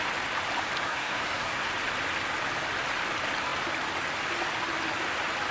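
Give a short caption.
Steady, even rush of flowing water, with no single events standing out.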